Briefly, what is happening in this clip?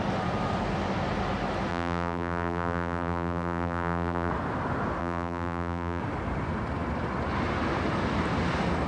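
Diesel locomotive hauling a freight train of box wagons, its engine running with a steady low hum, along with the general rumble of the train.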